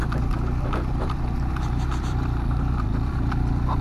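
Small motorcycle engine running steadily while riding up a rough gravel track, with scattered short clicks and rattles from the stony surface and the bike.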